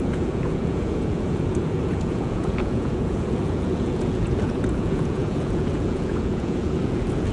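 Steady rush of water churning through the outflow below a dam spillway, an even low noise with no pitch.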